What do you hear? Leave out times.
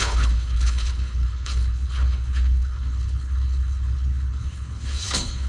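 A steel straightedge sliding and scraping across a sheet-steel plate while lines are marked along it with a pen: a run of short rubs and scrapes.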